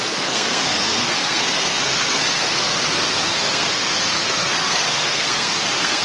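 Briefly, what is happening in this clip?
Water of a small rocky stream flowing in shallow cascades down sloping rock slabs: a steady, even rush of water that does not let up.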